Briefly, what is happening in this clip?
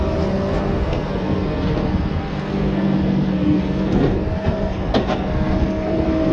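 Tigercat T234B knuckleboom log loader working logs: its diesel engine runs with a steady drone.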